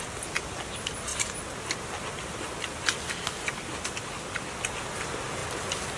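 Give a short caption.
Scattered small clicks and crackles at an irregular pace: eating and handling fish by hand on banana leaves, over a steady faint hiss.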